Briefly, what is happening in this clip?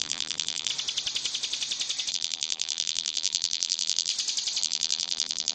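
Bar-winged prinia (ciblek) singing a high, very rapid buzzing trill almost without pause.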